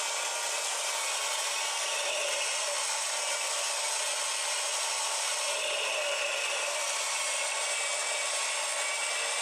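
Motorized 1:4 scale Haynes Porsche flat-six boxer model engine running steadily, its small electric motor driving the plastic pistons, valves and toothed timing belts.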